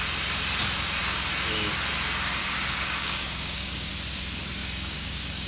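Abrasive blasting going on in the background: a steady hiss over a steady low drone from a running machine. The hiss eases about halfway through.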